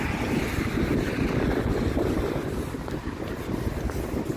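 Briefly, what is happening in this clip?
Wind buffeting a handheld phone's microphone outdoors.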